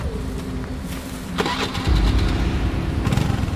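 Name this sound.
scooter engine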